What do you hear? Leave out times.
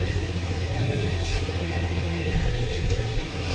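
New Holland T6030 tractor's diesel engine running steadily, heard from inside the cab.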